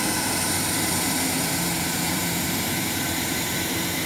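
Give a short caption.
Tracked stump grinder running with its engine and cutter wheel going, a steady mechanical whine over a rough low rumble.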